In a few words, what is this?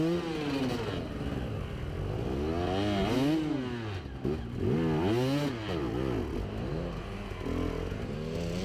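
dirt bike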